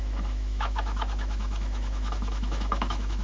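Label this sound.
scraping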